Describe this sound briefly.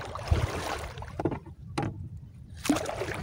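Water splashing and sloshing against a wooden dugout canoe as a fishing net is hauled in and the paddle dipped. Two long bursts of splashing with a short sharp knock between them.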